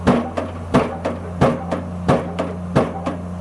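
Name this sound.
pile driver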